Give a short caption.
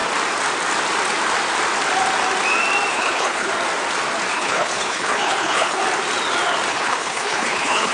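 A large audience applauding, the clapping building gradually louder.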